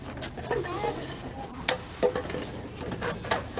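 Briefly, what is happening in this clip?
Plastic party cups clacking and knocking on a table as players lift and set them down with balloons, mixed with short hisses of air from the balloons. People chat in the background.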